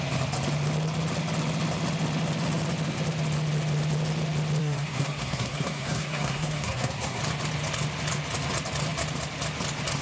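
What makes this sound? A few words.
race car engine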